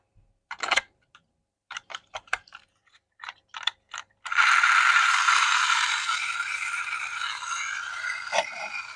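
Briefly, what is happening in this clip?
Hard plastic toy parts clicking and clattering as they are handled and fitted together.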